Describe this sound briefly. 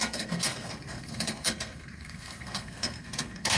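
Knocks and clanks of a small wood-burning tent stove being tended: the metal stove door and latch worked and split firewood handled and put in. Scattered sharp knocks.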